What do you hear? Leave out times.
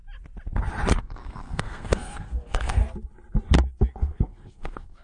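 Handling noise from a camera being moved and rubbed against a padded vinyl boat seat.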